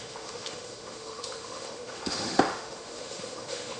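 Black chickpea curry bubbling as it simmers in an open pressure-cooker pot, with one louder plop about two and a half seconds in.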